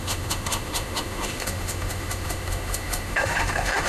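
A cotton swab wet with alcohol scrubs the tin contacts of a laptop hard drive's PCB and read-write head connector. It starts as a run of faint scratchy ticks and turns to louder rubbing about three seconds in. The contacts are being cleaned of suspected oxidation.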